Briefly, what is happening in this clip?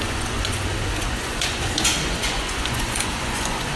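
Mackerel grilling on a wire mesh over charcoal: a steady sizzle with scattered sharp crackles and pops, over a low steady hum.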